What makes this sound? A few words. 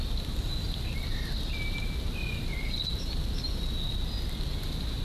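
bird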